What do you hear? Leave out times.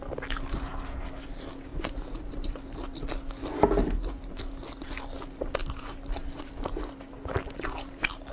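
Close-miked biting and chewing of crisp-topped cream puffs: crunchy crackles from the crumbly crust and softer chewing, with a few louder crunches. A steady low hum runs underneath.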